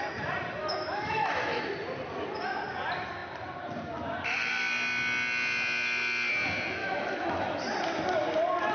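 Gym scoreboard buzzer sounding one steady tone for about two seconds, midway through: the end-of-period buzzer, with the game clock at zero.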